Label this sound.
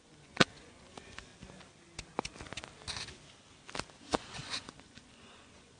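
handling noise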